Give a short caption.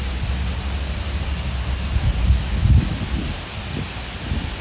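A steady, high-pitched summer insect chorus, with scattered low rumbling thumps now and then.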